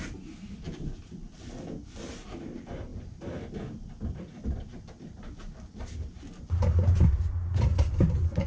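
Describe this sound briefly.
Soft knocks, scrapes and rubbing as a front bumper is worked by hand onto its rubber mounts on a 1979 Fiat Spider.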